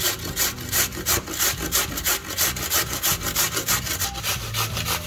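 Raw peeled potato grated by hand on a stainless steel box grater, a quick, even run of rasping strokes, about four or five a second.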